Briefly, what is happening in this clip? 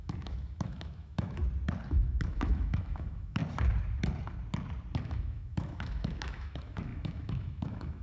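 A soccer ball being juggled: a long run of quick, soft taps and thuds as it is kept up off the feet and knees, echoing in a large gym hall.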